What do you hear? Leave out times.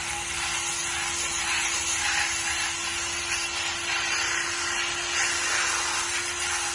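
Electric drill spinning a sanding disc against the inside of a carved walnut bowl.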